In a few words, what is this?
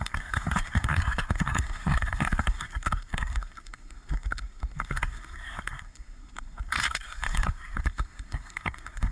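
skis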